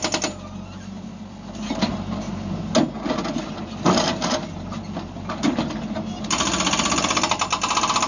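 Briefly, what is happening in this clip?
Hidromek backhoe loader's diesel engine running steadily.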